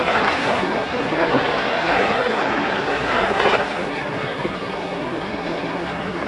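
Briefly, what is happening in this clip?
Waves washing against the shore, rising and falling in surges over a steady hiss.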